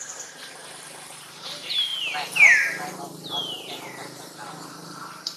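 Baby long-tailed macaque crying, three high-pitched squeals that each fall in pitch, about two seconds in and then twice more over the next second and a half, while an adult holds and pulls at it.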